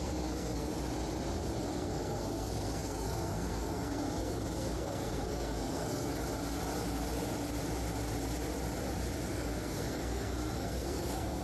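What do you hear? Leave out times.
Field of dirt late model race cars with V8 engines running around a dirt oval, a loud steady drone that never lets up.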